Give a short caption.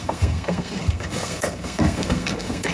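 Sharp clicks and knocks.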